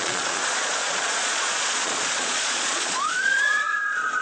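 Steady rush of water in the boat ride's flume channel. About three seconds in, a high tone rises quickly and then holds for about a second and a half.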